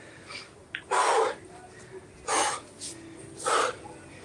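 A man breathing hard while recovering from a set of burpees: three heavy breaths out, roughly a second apart, the first the loudest.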